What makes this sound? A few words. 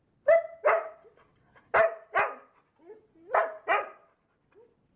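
dog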